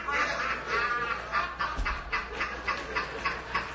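A person laughing hard in a long, quick run of short voiced pulses.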